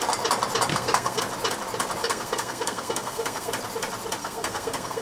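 Mamod SP8 "James Watt" toy steam beam engine running steadily under steam, ticking in a fast, even rhythm.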